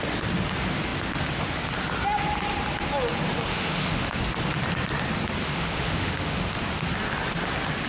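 Outdoor background of a steady low rumble with scattered light clicks, and a brief, faint distant voice about two and a half seconds in.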